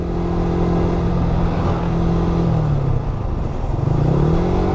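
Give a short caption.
Yamaha R15's single-cylinder four-stroke engine running steadily under way.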